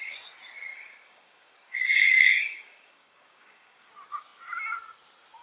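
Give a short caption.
Birds calling faintly in the surrounding trees.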